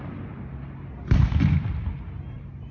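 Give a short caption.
Aerial firework shells bursting.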